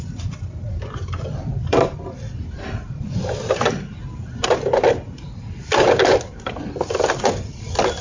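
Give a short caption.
Toy garbage trucks being handled: irregular plastic clicks, knocks and rattles.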